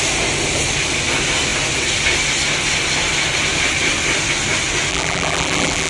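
Steady background hiss and low rumble with no distinct events.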